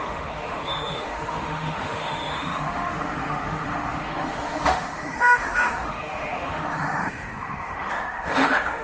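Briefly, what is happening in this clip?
Diesel engine of a backhoe loader running steadily under load while it demolishes brick walls.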